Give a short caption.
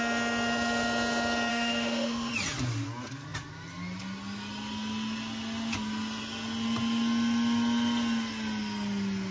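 Electric centrifugal juicer's motor running with a steady whine as apple pieces are fed through its chute.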